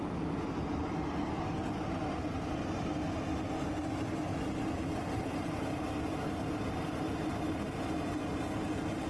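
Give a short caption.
Envirosystem AirWall 10,000 CFM dust collector running: its blower gives a loud, steady hum over a rush of moving air.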